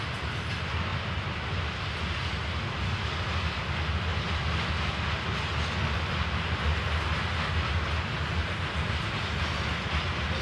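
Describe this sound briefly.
A freight train rolling past.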